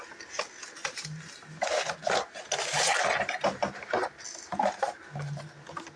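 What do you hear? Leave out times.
Handling noise: a paper instruction leaflet rustling as it is folded and a cardboard toy box being moved on a table.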